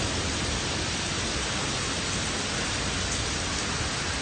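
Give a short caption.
Thunderstorm rain and wind as a steady rushing hiss.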